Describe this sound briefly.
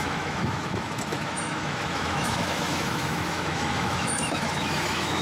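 John Deere tractor's diesel engine running steadily, with a few sharp clicks and knocks from the controls and machinery.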